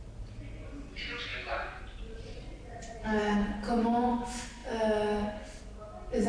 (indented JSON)
{
  "title": "Quartier des Bruyères, Ottignies-Louvain-la-Neuve, Belgique - I didn't make my homeworks",
  "date": "2016-03-11 16:40:00",
  "description": "A girl discussing in a corridor, with a skype communication, because she didn't do her homeworks.",
  "latitude": "50.67",
  "longitude": "4.61",
  "altitude": "117",
  "timezone": "Europe/Brussels"
}